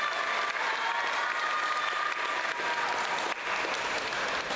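Audience applauding steadily between badminton rallies.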